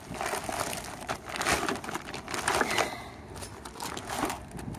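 Plastic packaging and a glossy reusable shopping bag crinkling and rustling as groceries are handled, in a run of irregular crackles and scrapes.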